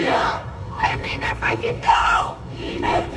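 A group of protesters shouting a slogan in unison, chanting it over and over in loud shouted phrases.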